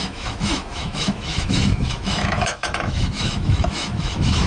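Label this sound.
hoof rasp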